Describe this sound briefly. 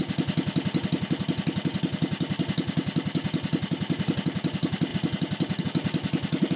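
Motoyama single-cylinder OHV petrol engine running with a fast, even firing beat while its carburettor is being adjusted.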